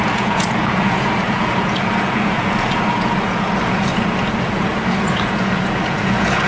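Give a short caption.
Pot of pork-rib broth simmering on the stove with a steady rushing bubble, as a metal spoon stirs spinach into it and ladles broth over the leaves, clicking lightly against the pot a few times.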